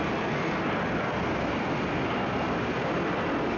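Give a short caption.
Airbus A320-214 twin CFM56-5B turbofan jet at takeoff thrust: a loud, steady rushing jet noise as it climbs out.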